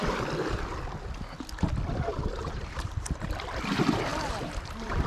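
Kayak paddles dipping and splashing in river water around an inflatable kayak, with wind rumbling on the microphone. The splashing swells up twice, near the start and about four seconds in.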